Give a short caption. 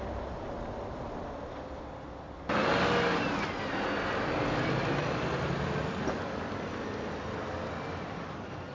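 Volvo FMX truck driving slowly over rough, rocky ground, its diesel engine running steadily.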